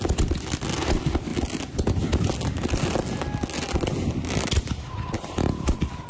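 Consumer fireworks going off close by: a dense, irregular run of sharp pops and crackles, with a faint thin whistle through the last second and a half.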